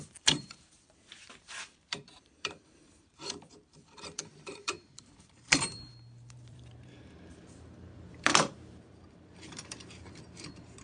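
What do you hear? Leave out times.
Scattered sharp metallic clicks and knocks as pliers grip and work a partly cut piece of steel on an old ax head, trying to break it loose.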